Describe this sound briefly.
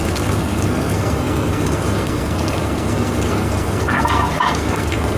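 Egg-and-milk-soaked baguette slices frying as French toast in a nonstick pan, a steady sizzle.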